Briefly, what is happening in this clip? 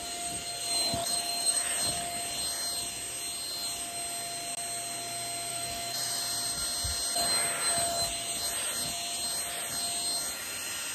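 Keromee handheld dust mite vacuum cleaner: a few light handling clicks.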